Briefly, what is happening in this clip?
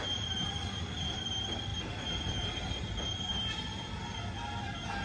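Long freight train of covered hopper wagons rolling past, its wheels clicking over the rail joints under a steady rumble.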